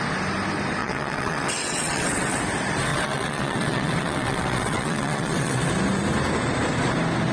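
Diesel engines of a dump truck, buses and minibuses idling and creeping in a traffic queue: a steady low drone, with a hiss joining about one and a half seconds in.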